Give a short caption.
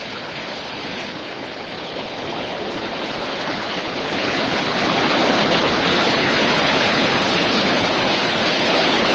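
Ocean surf and rushing water.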